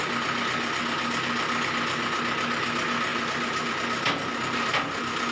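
Wire-cut brick extruder and its belt-and-gear drive running under power: a steady mechanical clatter with a fast, even pulse and a steady whine. Two short, sharp knocks come near the end.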